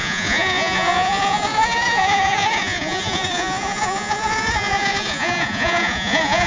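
Small nitro engine of a radio-controlled Thunder Tiger MTA4 monster truck revving as it drives, its whine climbing and dropping with the throttle, with a long slow rising pull between about a half and four and a half seconds in.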